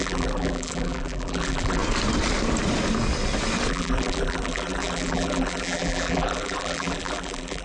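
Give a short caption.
Trek Fuel EX 8 full-suspension mountain bike being ridden along a dirt trail: tyres rolling over dirt and the chain and frame rattling over bumps, growing louder and softer with the terrain.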